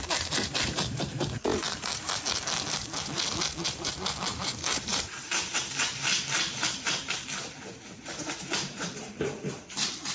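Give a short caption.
Rapid, regular scraping strokes of a fish scaler stripping the scales off a red sea bream on a wooden cutting board.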